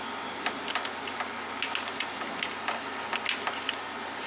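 Irregular small metallic clicks and ticks as a twist drill bit is handled and the drill's chuck is turned and tightened by hand.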